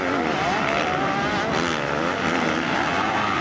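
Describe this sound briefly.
Several MX2 motocross bikes racing at once, their engines overlapping and revving up and down as the riders accelerate over the track.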